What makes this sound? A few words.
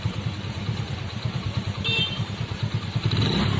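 motorcycle engine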